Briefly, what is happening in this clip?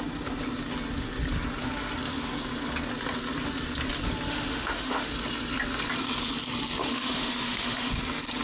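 Wontons deep-frying in hot oil (350°F) in a small basket deep fryer.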